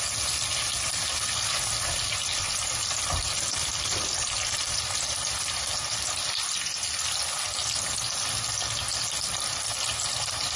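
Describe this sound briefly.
Sliced red onions frying in a cup of hot oil in a pot, stirred with a spatula as they are browned.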